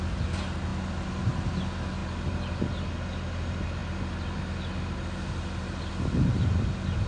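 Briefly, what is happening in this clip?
Trackmobile railcar mover's diesel engine running steadily as it moves a string of covered hopper cars.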